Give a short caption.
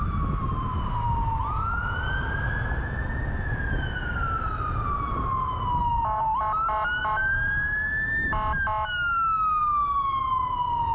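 Emergency vehicle siren wailing.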